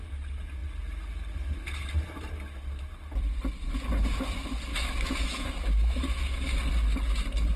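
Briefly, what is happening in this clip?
Jeep Wrangler JK crawling through a rocky creek, heard from under the chassis: a steady low engine rumble with water splashing and irregular sharp knocks as the tyres and underbody work over the rocks.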